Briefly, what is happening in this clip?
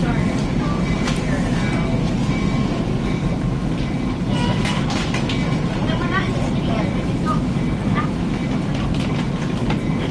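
Inside a Metro-North Comet V commuter rail coach rolling slowly along the platforms into a terminal: a steady low rumble of the wheels and running gear on the track, with a few clicks from rail joints or switches.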